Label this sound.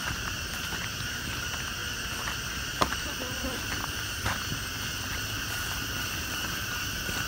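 insects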